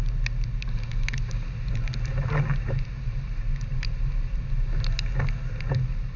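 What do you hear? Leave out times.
Power Wagon pickup truck driving up a slushy, snowy trail, heard from a hood-mounted camera: a steady low rumble of engine and tyres, with many scattered sharp ticks throughout.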